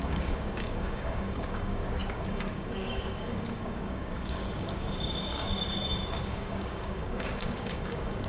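Close-up eating sounds: chewing mouthfuls of rice and crunching a slice of raw onion, with fingers scraping the rice together on a steel plate. Scattered small clicks run through it over a steady low hum.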